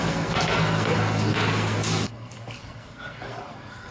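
Footsteps climbing a stairwell, about two steps a second, over a steady low hum. Both stop abruptly about two seconds in, leaving quiet room tone.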